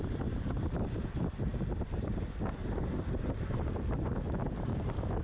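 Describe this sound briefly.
Wind rushing over the microphone of a camera on a track bike moving at race speed: a steady, loud, low rush with constant buffeting.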